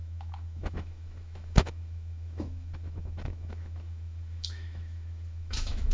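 Scattered clicks and knocks over a steady low hum: one sharp knock about one and a half seconds in, a few lighter clicks after it, and a short burst of clattering near the end.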